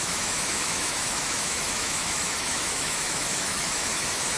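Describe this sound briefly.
Waterfall cascading down a rock face into a shallow pool: a steady, even rush of falling water.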